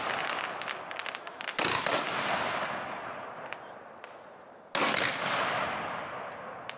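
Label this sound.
fireworks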